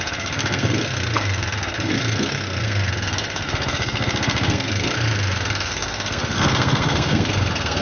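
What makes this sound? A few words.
motorcycle engine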